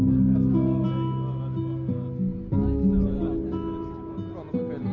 ambience at the opening of the exhibition THE TIME OF DISTANCE at Field gallery, a band played outside on the balkony, soccer training at the other side of the fence.